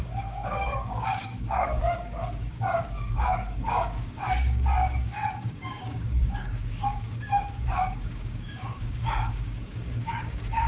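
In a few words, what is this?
dog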